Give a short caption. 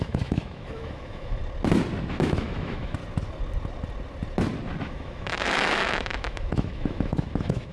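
Aerial fireworks bursting overhead: a string of sharp bangs at irregular spacing, some close together.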